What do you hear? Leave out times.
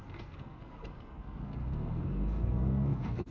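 Road and engine noise heard from inside a moving car, a steady low rumble whose character shifts abruptly several times as the recording cuts between drives.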